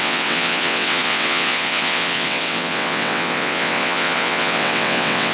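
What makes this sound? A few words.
surf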